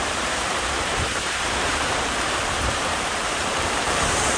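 Heavy rain squall with gusting wind: a steady hiss of rain pelting the water and the boat's canvas cockpit enclosure.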